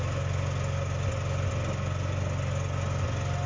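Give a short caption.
An engine running steadily at a constant speed.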